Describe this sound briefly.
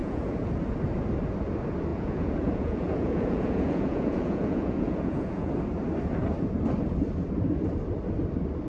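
MBTA Blue Line subway car running at speed, a steady rumble of wheels on rails heard from inside the car.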